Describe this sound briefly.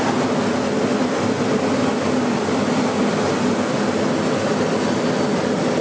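Steady jet engine and airflow noise heard inside the cockpit of a T-45 Goshawk trainer in flight, its single Adour turbofan giving a constant rushing noise with a hum of several steady tones.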